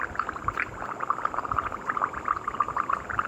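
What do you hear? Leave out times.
A person gargling in the throat.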